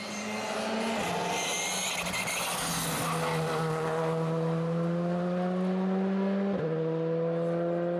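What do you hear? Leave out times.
Rally car engine at full throttle, revs climbing with sudden drops at each upshift.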